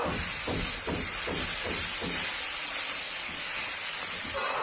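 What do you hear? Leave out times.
Mutton and banana flower frying in a metal wok with a steady sizzle, while a spatula stirs and scrapes the pan in quick strokes.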